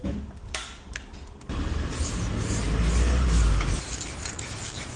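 Sharp clicks and snaps of plastic 3D-print supports being broken off a print, the loudest about half a second in. From about one and a half seconds in, a steady hiss with a low rumble: an aerosol spray-paint can being sprayed to lay a colour gradient on a print.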